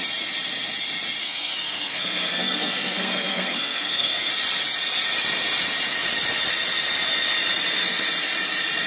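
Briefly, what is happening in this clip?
Rig-mounted diamond core drill with a large core bit cutting dry through a wall: a steady high-pitched motor whine over a grinding hiss, held at a constant pitch and level. It runs without the water feed, so the cut throws out dust.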